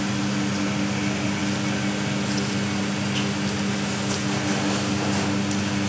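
Steady rush and hum of a kitchen ventilation fan, with a constant low drone underneath.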